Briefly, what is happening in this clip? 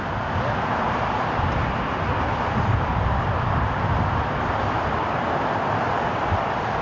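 Jet airliner engines at an airport, a steady rushing roar with occasional low rumbles.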